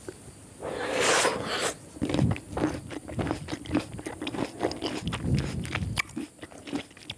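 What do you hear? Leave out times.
Close-miked eating sounds: fingers tearing apart crispy fried chicken lollipops.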